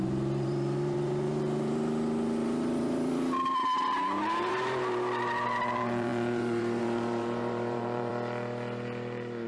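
Car engine held at high revs, its pitch creeping up, with a tire squeal about three and a half seconds in. The engine then holds steady and winds down, fading near the end.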